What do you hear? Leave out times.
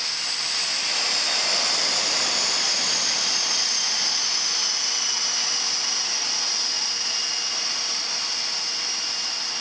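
High turbine whine over a steady hiss, as of an aircraft turbine running on the ramp.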